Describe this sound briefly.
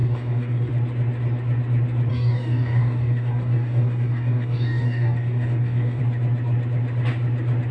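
A steady low hum.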